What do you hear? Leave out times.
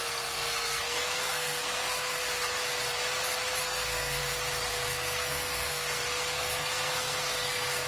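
Angle grinder with a sanding disc running continuously while a knife is pressed against the spinning disc: a steady motor whine that dips slightly in pitch now and then under the load, over the hiss of sanding.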